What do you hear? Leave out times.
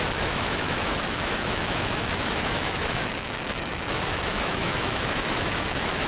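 Steady hiss of an FM receiver with its squelch open, from an RTL-SDR dongle tuned to the BlueWalker-3 satellite's 437.5 MHz downlink.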